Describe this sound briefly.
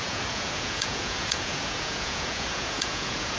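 Computer mouse clicks.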